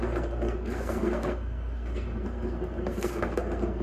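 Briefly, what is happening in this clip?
Plastic ball rolling and rattling around the ring of a circular cat track toy as a cat bats it with its paw, in two spells.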